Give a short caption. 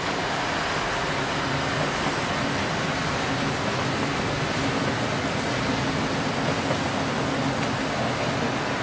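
Steady rushing noise of a train running on the rails.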